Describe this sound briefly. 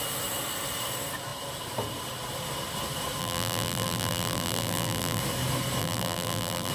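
Sawmill saw running and cutting through wattle logs.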